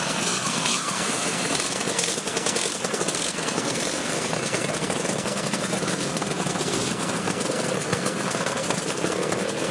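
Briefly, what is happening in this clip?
Several motor scooter engines running together, idling steadily, with now and then one revving up and dropping back.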